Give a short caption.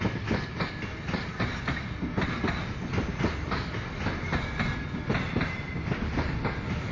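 A freight train hauled by a Siemens Vectron electric locomotive passes close by, and its intermodal container flat wagons roll past with a steady rhythmic clickety-clack of wheels over the rails.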